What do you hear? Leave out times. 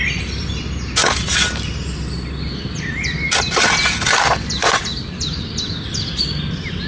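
A small metal hand trowel scraping and digging into fine sand, with irregular sharp scrapes and clicks at uneven intervals. Birds chirp faintly in the background.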